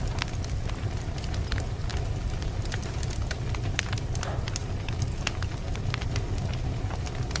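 Wood fire in a fireplace crackling, with frequent sharp pops and snaps over a low steady rumble.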